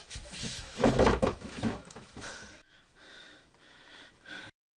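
A brief scuffle between two men: strained breathing and grunting with rustling clothes and knocks, loudest about a second in. It then fades to fainter breathy noise and cuts off short near the end.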